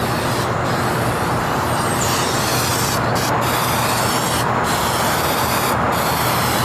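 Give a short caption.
Aerosol can of Duplicolor black trim and bumper paint hissing as it is sprayed onto plastic fender liners in passes, breaking off briefly about a dozen times between strokes.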